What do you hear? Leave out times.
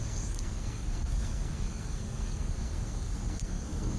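Crickets chirping in a steady, rapid high trill, over a low steady rumble.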